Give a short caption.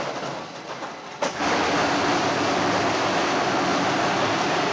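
Weima Spider 1000 industrial shredder running and shredding a bathtub: a loud, continuous mechanical shredding noise. It dips for a moment.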